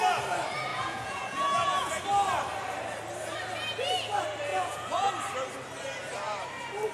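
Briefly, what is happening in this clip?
Arena crowd: many voices calling out and chattering over one another, with no single voice leading.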